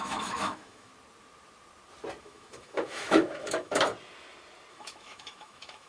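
Small hand frame saw rasping through the sprue on a cast brass butt plate for under a second, then stopping. Then a few sharp clicks and knocks as the saw frame is handled and its blade tension adjusted, followed by small ticks.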